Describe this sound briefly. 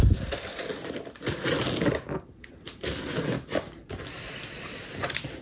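Box cutter slicing through packing tape on a cardboard shipping box, and the cardboard flaps being handled and pulled open, in irregular scraping, tearing and crinkling stretches with sharp clicks.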